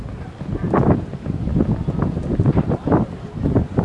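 Wind buffeting the microphone: an uneven low rumble that swells in gusts, loudest about one second and again about three seconds in.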